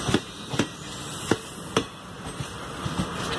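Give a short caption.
Indian Railways passenger coaches of an express train rolling past on departure, their wheels clicking over the rail joints.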